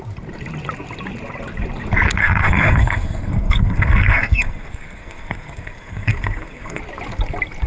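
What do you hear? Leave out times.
Scuba diver breathing through a regulator underwater.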